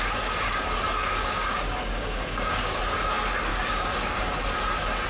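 Horizontal lapidary lap wheel spinning in water while a stone is pressed and worked against it by hand: a steady wet grinding hiss over a constant low motor hum. The grinding eases briefly about two seconds in, then picks up again.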